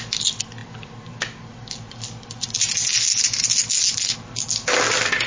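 Handful of game dice rattling and clattering as they are taken up and rolled: scattered clicks at first, a dense run of clicks about halfway through and another short burst near the end.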